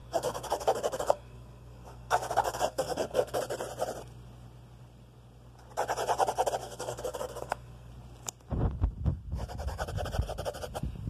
Sound effects > Other
Pen writing on a piece of paper.